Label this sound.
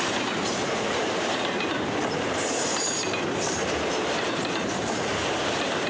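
train horn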